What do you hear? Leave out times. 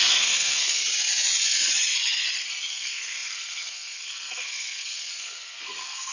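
E9-8 black-powder model rocket motor firing at liftoff.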